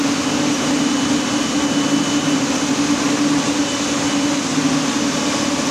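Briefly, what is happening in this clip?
Rows of ring spinning frames running in a spinning mill, thousands of spindles making a loud, steady whir with a low hum underneath.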